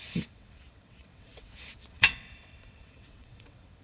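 A single sharp metallic clink about two seconds in, ringing briefly, as a hand handles the truck's damaged wheel hub and brake parts. Otherwise low background.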